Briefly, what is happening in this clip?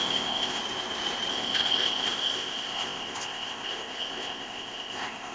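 Wheels of passing railway passenger coaches squealing against the rails as the train rolls through, with a rumble of rolling stock and occasional clicks over rail joints.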